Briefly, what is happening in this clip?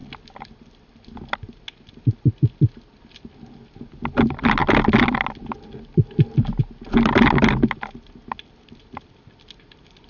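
Underwater sound picked up through a camera housing on a speargun.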